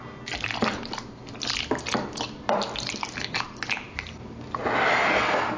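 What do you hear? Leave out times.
A wooden spoon stirring marinated chicken pieces in a glass bowl: wet squelching with irregular clicks and scrapes of the spoon against the glass.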